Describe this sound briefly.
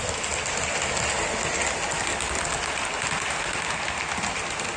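HO-scale model train coaches rolling past on the track: a steady rattling patter of fine rapid clicks from the wheels on the rails.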